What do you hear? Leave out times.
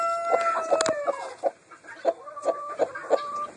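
Chickens clucking in short repeated calls.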